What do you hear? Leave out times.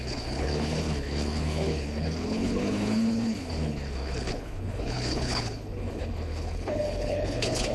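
Audi Sport Quattro S1 rally car's turbocharged five-cylinder engine, heard from inside the cockpit, revving up and dropping back again and again under hard acceleration and lift-off.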